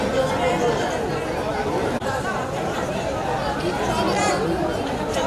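Crowd chatter: many people talking over one another in a steady babble of overlapping voices.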